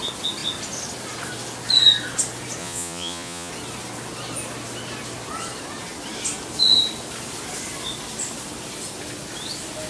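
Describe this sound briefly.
Birds calling.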